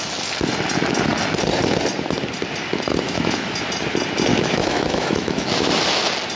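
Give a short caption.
Many fireworks going off at once in a continuous barrage of bangs and crackling.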